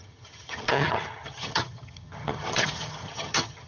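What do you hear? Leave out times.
A thrown rebar boomerang knife striking a plastic-wrapped slab of raw pork and the wooden board under it.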